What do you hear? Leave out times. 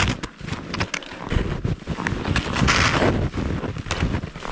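Snowshoe steps in snow as a hiker heads downhill: a run of quick, uneven steps.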